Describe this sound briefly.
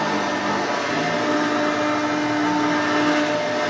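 A 1993 Hoover Encore U4245 upright vacuum cleaner with a 5.5 amp motor runs steadily with a whine while it is pushed back and forth over carpet. It sounds a bit loud for a machine of this amperage, and the owner means to check the fan for chips.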